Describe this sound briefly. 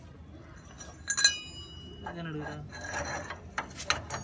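Metal hand tools, a spanner and socket, clicking and clinking against the suspension stay bolts of a Bajaj GC 1000 three-wheeler as they are worked loose. There are irregular sharp clicks.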